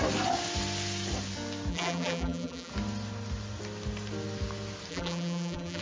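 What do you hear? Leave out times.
Chicken pieces sizzling in a nonstick pan while a spatula stirs them, with scattered scrapes and knocks of the spatula against the pan.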